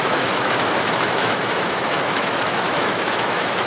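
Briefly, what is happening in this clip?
Steady background rain: a faint, even hiss.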